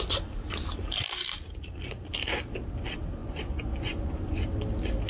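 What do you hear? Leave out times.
Close-up mukbang eating sounds: a person biting into crisp fried snack sticks and chewing, with several sharp crunches spread among quieter chewing and mouth sounds.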